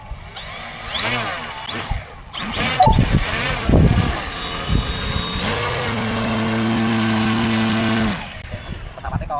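Electric motor and propeller of a small RC model plane run up on the throttle: the pitch rises and falls a few times, then the motor is held at a steady speed for about three seconds and cut off about eight seconds in. A thin high whine runs alongside, and there are a few loud bumps about three seconds in.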